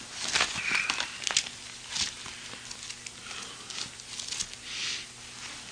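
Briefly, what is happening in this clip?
Thin Bible pages rustling and crinkling in short, irregular bursts as they are leafed through to find a passage.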